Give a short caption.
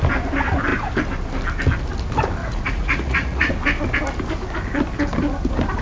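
Mixed flock of wild turkeys, mallard ducks and chickens feeding, with ducks quacking over a dense run of short clicks and scattered calls.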